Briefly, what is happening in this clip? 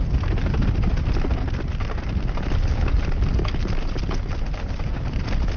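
Wind buffeting the camera microphone on a fast enduro mountain bike descent, mixed with a rumble of tyres over rough ground and the clatter and rattle of the bike over bumps.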